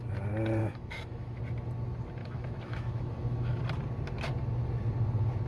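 Plastic creaking and a few sharp clicks as the latches of a fuel pump module's plastic housing are popped open and its sections pulled apart, over a steady low hum.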